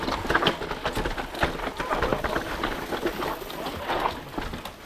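Mountain bike clattering down a rocky trail: irregular knocks and rattles as the tyres, frame and drivetrain strike and bounce over rocks, with a steady low wind rumble on the camera microphone.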